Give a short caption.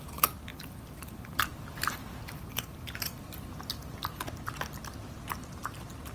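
Pomsky puppy chewing a raw carrot: irregular crisp crunches, a few of them sharp and loud.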